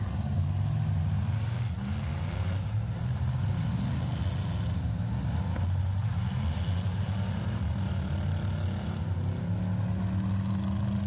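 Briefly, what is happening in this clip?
Several demolition derby trucks' engines running loudly together, revving up and down as they drive around the arena, with a few sharp knocks now and then.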